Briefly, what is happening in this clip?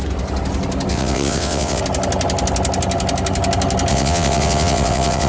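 Diesel engine of a converted bus running at idle with a heavy, rapid clac-clac-clac coming from under the vehicle. It is an unexplained fault noise that seems to be carried along the diesel fuel lines running from the engine to the tank.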